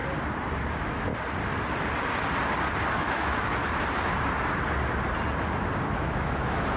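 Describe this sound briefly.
Steady road traffic rushing across a steel bridge.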